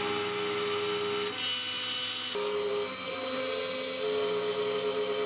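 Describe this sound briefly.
X-Carve CNC router cutting quarter-inch MDF with an eighth-inch bit.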